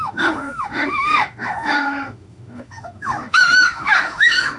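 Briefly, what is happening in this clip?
A litter of young puppies crying and yipping: many short high-pitched squeals overlap one another.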